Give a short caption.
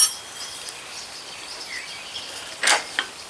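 Small metal clicks and clinks from a motorcycle brake caliper and its pad retaining pins being handled in a bench vise.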